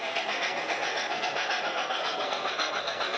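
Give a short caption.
Model train passenger cars rolling past, their wheels clicking rapidly and evenly over the rail joints above a steady rolling whir.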